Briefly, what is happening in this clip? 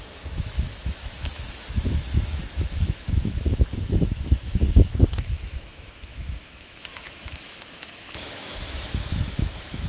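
Wind buffeting the microphone in irregular low rumbling gusts.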